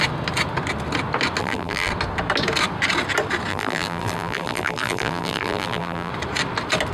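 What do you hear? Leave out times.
Screwdriver tip scraping and picking at caked dried mud on a metal steering rack, with flakes cracking off in quick, irregular clicks and scratches.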